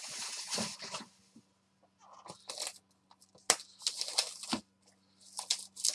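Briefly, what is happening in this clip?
Stiff cardboard boxes being handled and opened by hand: repeated sliding, scraping and clicking of card against card as a box is lifted from the stack and its lid pulled open.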